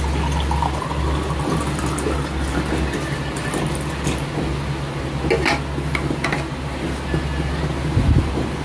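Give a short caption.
Water poured from a bottle into a drinking glass, the pitch of the filling rising slowly as the glass fills.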